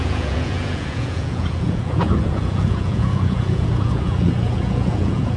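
Motorbike engine running steadily while riding along a road, with wind and road noise.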